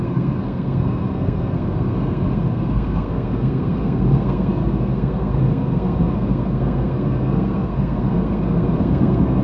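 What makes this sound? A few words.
car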